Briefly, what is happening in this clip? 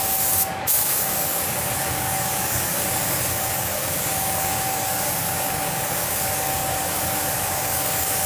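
Compressed-air paint spray gun hissing as it sprays, cutting out briefly several times when the trigger is let go.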